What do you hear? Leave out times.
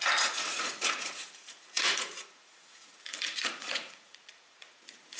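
Parts of a rusty die-cast model car clicking and knocking as it is taken apart by hand: a series of sharp snaps and clacks with pauses between.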